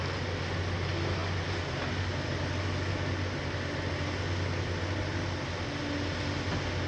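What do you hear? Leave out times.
Hitachi 870 LCR demolition excavator at work: its six-cylinder Isuzu diesel runs steadily under hydraulic load while the demolition attachment crushes concrete, with continuous crackling and crunching of breaking slab and falling debris.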